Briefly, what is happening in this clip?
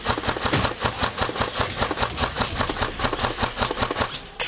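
Airsoft electric gun firing on full-auto.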